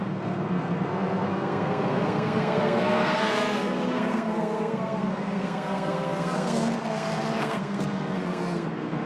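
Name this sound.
race car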